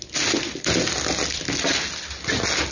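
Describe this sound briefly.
Footsteps crunching through dry leaves and debris.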